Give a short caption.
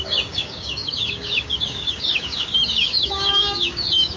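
Small birds chirping continuously in rapid, high, downward peeps, many overlapping.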